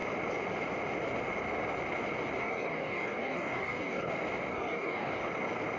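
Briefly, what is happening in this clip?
Primus MFS pressurised multi-fuel stove burning kerosene at full flame, its control valve wide open: a steady, even burner roar with a constant high tone running through the hiss.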